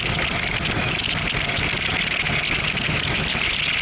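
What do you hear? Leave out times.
Yamaha MT-07 Tracer's parallel-twin engine running steadily at cruising speed under a constant rush of wind and road noise.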